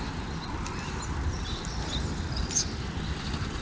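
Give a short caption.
Wind buffeting the microphone as a low, uneven rumble, with faint bird chirps at scattered moments and a couple of light clicks from handling the fishing line and float.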